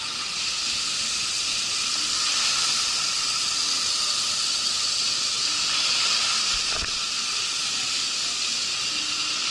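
Steady rushing of water and hiss as an inflatable tube slides across the wet wall of a water slide, with one brief knock about six and a half seconds in.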